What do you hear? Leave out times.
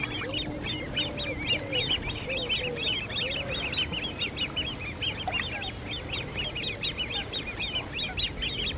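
Birds calling at a lakeside: a rapid, continuous high chattering of short chirps.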